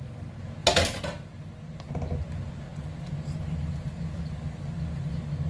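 Silicone spatula and plastic blender jar knocking against a stainless steel mixing bowl while batter is scraped out: one sharp clatter about half a second in and a smaller knock a second later, over a steady low hum.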